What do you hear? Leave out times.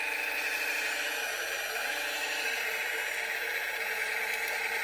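Scale-model Caterpillar 966 wheel loader's electric drive motors and gearing whining.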